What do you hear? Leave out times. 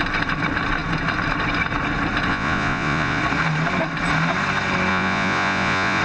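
Dirt-track modified race car's V8 engine at racing speed, heard from inside the cockpit over heavy wind and road noise. The engine note rises and falls as the car is lifted for the turns and driven hard down the straights.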